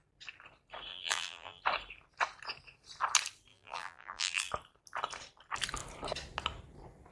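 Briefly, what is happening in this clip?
Close-miked mouth sounds of a man eating egg biryani by hand: chewing and lip-smacking in runs of quick clicks.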